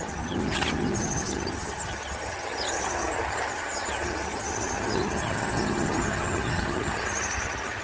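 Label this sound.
train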